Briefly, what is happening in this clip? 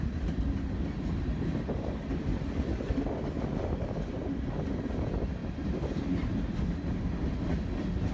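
Canadian National freight train of covered hopper cars rolling past steadily, a continuous noise of steel wheels on the rails.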